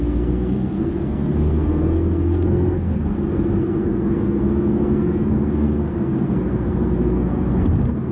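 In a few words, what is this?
car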